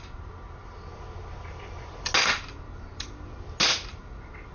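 Gas-powered air pistol fired twice: two sharp cracks about a second and a half apart, with a couple of faint ticks between them.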